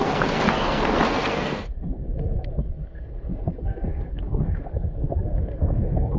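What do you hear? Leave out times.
River water splashing and sloshing right at the microphone at the surface.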